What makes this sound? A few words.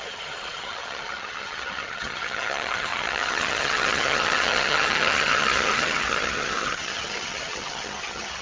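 miniature train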